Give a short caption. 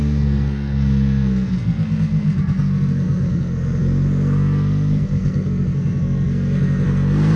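Yamaha Bravo BR250 snowmobile's single-cylinder two-stroke engine running under way, its pitch rising and falling several times as the throttle is opened and eased off.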